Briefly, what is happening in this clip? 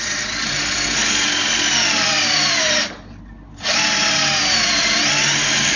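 A 9.6 V cordless drill with a multipurpose tile bit grinding through a glazed ceramic wall tile: a loud, harsh grinding whose pitch sags and recovers as the bit bites.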